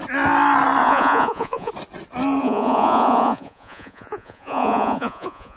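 Men's voices letting out three long, strained groans, about a second each, while heaving a heavy fridge-freezer.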